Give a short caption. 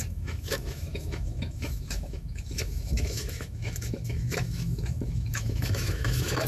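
A person eating a chicken wing.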